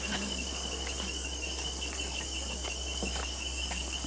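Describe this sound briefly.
Steady high-pitched rainforest insect chorus with a fast pulsing trill, over scattered footsteps crunching on a dirt trail as a group walks past.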